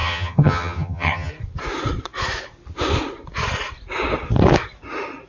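Heavy panting close to the microphone, about two breaths a second, with one louder breath about four and a half seconds in: breathlessness from a steep uphill climb.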